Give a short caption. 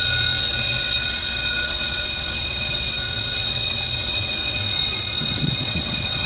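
Level-crossing warning bell on the signal mast ringing continuously.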